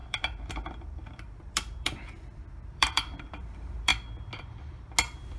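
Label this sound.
ratchet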